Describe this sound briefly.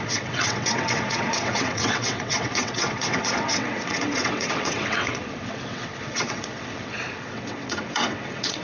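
Ratchet wrench clicking in quick runs as the brake caliper bolts are run in.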